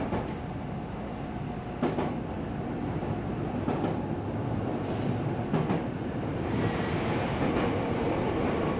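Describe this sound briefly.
JR 313 series electric train running, heard from its cab: a steady rolling rumble with wheels clicking over rail joints and some wheel squeal on the curves.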